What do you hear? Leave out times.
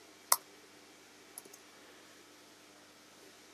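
A few faint, isolated keystrokes on a computer keyboard against near silence.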